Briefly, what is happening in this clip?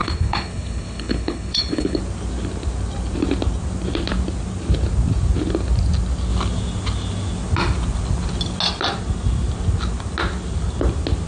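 A person chewing something brittle close to the microphone.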